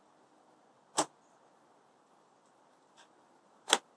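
A rubber band being wrapped tightly around a small folded bundle of fabric for tie-dye, giving a few sharp snaps. The loudest snaps come about a second in and just before the end, with fainter ones between.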